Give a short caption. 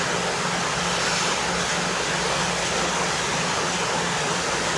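Steady low drone of a ferry's engines under a constant rush of wind and sea, unchanging throughout.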